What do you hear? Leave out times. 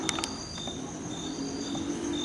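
Crickets calling at night: one steady high trill with other insects chirping in short, evenly spaced pulses, plus a few faint clicks.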